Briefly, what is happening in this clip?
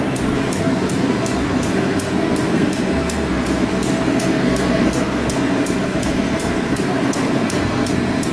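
Hot oil sizzling steadily as sesame-coated rice-flour balls and rings deep-fry in a pan.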